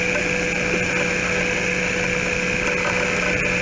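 Steady hiss with a low, even hum and no distinct event: the background noise of the recording, with no audible handling sound.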